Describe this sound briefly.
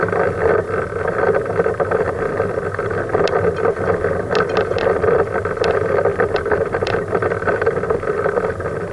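Kuschall K-Series manual wheelchair with a FreeWheel front wheel rolling on asphalt: a steady rolling rumble and frame rattle, with scattered sharp clicks and ticks along the way.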